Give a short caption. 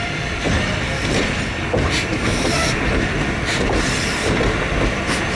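JS class 2-8-2 steam locomotive at work in the yard: clanking and knocking over a low rumble.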